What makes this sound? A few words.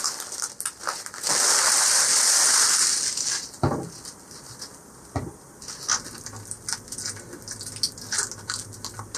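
plastic bag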